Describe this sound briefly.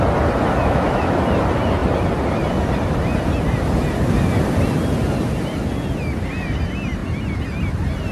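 Sea surf washing in continuously, swelling and easing.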